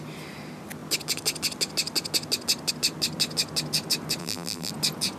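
Rotor of a small die-cast toy helicopter being turned round by hand, giving a quick, even run of light plastic clicks, about seven a second.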